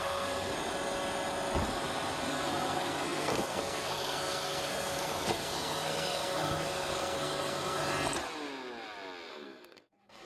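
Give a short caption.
iRobot Roomba 530 robot vacuum: a short rising tone.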